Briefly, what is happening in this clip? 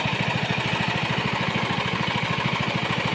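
Small portable generator engine, running on gas from a cylinder, running steadily with a fast, even beat while it powers a soft-serve ice cream machine.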